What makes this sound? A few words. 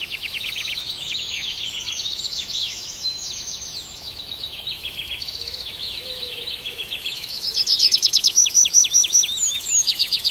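birds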